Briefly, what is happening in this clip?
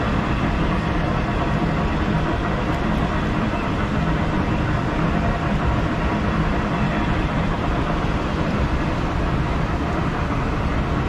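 Steady rushing of flowing water, with a few faint clicks.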